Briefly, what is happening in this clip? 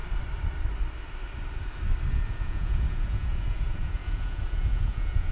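Boeing 747's four turbofan engines at takeoff thrust as the jet lifts off and climbs away: a deep rumbling roar with a steady high whine above it.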